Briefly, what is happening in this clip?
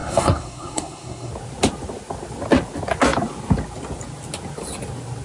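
Scattered knocks and taps from the camera or phone being handled and repositioned.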